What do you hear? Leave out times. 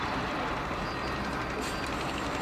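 Heavy diesel earthmoving machinery running steadily, a constant engine sound with no change in load.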